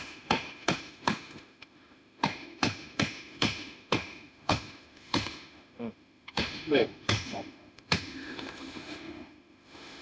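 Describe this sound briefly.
A large fixed-blade knife chopping into a standing stick of wood, with a series of sharp strikes.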